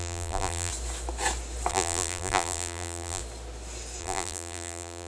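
Fingers kneading and squeezing a crumbly flour-and-baby-oil moon sand in a plastic tub: soft scattered crunches and small clicks against the plastic, over a steady low hum.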